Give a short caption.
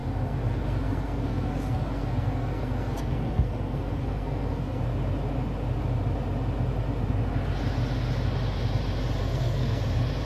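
Egg rolls frying in oil in a nonstick pan, with a steady sizzle over a low hum.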